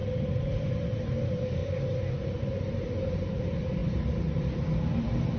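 A steady low rumble with a faint, even hum above it, unchanging throughout.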